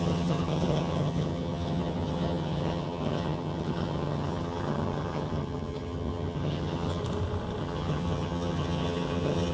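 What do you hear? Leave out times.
Case TV450 compact track loader's diesel engine running steadily as the machine pushes and grades dirt.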